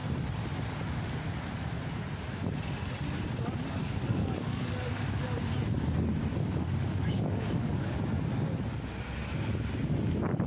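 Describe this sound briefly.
City street sound: a steady low traffic rumble with people's voices in the background.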